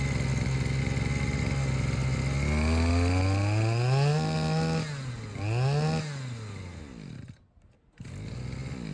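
A 22cc Stihl two-stroke brush cutter engine running steadily. It is revved up and held at speed, eased off and blipped once more, then winds down and stops about seven and a half seconds in.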